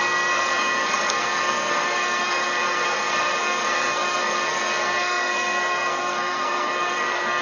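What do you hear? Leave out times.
Shop-Vac wet/dry vacuum running steadily, a constant whine of several fixed tones over rushing air, its hose drawing honey bees out of a colony in the house wall.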